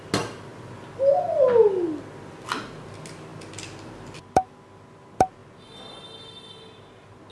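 Eggs being cracked against the rim of a ceramic bowl of rice: a few sharp knocks, then three crisp taps on the bowl with a short ring, a second or two apart. About one and a half seconds in comes a short falling hooting sound.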